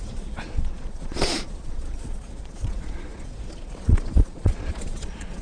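Footsteps on mown grass, with rustling, a short hiss about a second in and a few low thumps a little past the middle.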